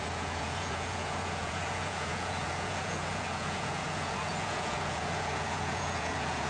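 Heavy diesel engine of an earthmoving machine running steadily under load: a constant low drone.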